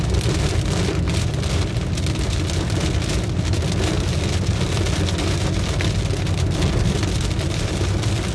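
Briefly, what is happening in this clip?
Rain falling on the roof and windscreen of a moving car, heard from inside the cabin, over the steady low rumble of the car on a wet road.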